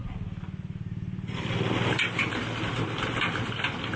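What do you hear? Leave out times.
A small engine running steadily, with a low, even hum.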